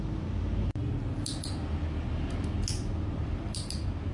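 A retractable ballpoint pen clicking a handful of times, some clicks in quick pairs, over a low steady background hum.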